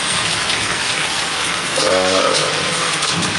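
Steady rain, an even hiss throughout, with a man's short wordless 'ehh' about one and a half seconds in.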